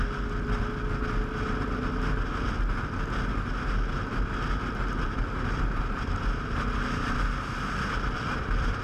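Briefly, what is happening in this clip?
Motorcycle engine running at riding speed, its pitch drifting slowly up and down, under heavy wind rumble on the microphone.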